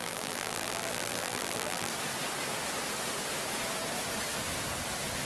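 Floodwater pouring over the weir of a full lake: a steady, unbroken rush of water spilling across the crest and down the face.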